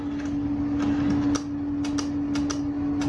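ATM machine working on a freshly inserted card: a steady hum with irregular sharp clicks and ticks from its mechanism.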